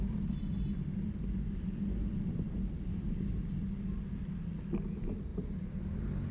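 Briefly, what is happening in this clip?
Steady drone of congested road traffic: car, jeepney and motorcycle engines running close by as the traffic creeps along.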